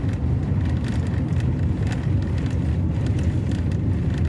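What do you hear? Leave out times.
Steady road noise inside a moving motorhome's cab.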